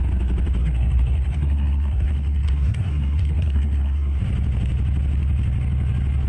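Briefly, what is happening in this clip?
Small motorcycle engine idling steadily.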